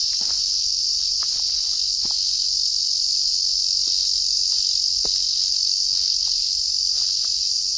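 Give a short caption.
A steady, high-pitched chorus of insects buzzing without a break, with faint scattered clicks under it.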